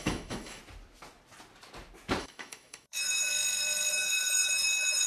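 A few short knocks and bumps, then a little past halfway an electric school bell starts ringing, loud and steady.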